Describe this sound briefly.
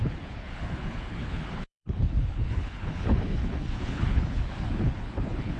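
Storm waves surging and breaking over a rocky shore, with heavy wind buffeting on the microphone.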